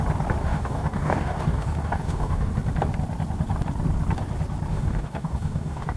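Wind buffeting the microphone in an uneven low rumble, with scattered light clicks and knocks from handling a fishing rod and spinning reel.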